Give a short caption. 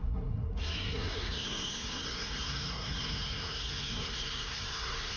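A few clicks as a step drill bit is fitted into a cordless drill's chuck.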